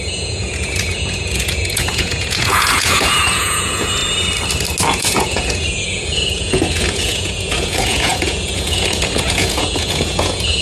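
Parts of a Soul of Chogokin Voltes V combining robot toy clicking and knocking as they are handled and fitted together, with a few sharp clicks about two and a half and four and a half seconds in and a knock near the end. Faint, rapidly repeated chirping runs underneath.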